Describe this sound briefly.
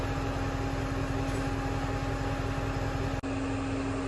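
Fuel transfer pump running with a steady mechanical hum, with a level tone, while diesel is pumped from a pickup's transfer tank through a hose into a semi truck's fuel tank.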